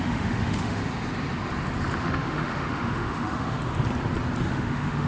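Steady noise of street traffic at a city intersection, with car engines running.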